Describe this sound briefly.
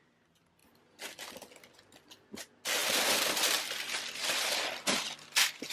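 Tissue paper rustling and crinkling as hands pull it back inside a gift box.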